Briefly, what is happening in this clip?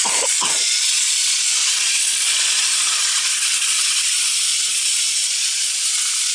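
Motorised toy train engine (Thomas & Friends Hiro) running on plastic track, its small electric motor and gears giving a steady whirring rattle.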